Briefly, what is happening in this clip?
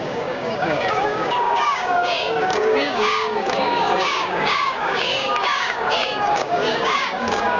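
Crowd of spectators shouting and cheering, many voices overlapping.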